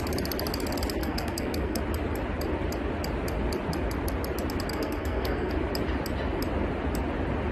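Spinning reel's drag clicking rapidly as a large hooked carp pulls line, the clicks thinning to a scattered few toward the end, over a steady low hiss.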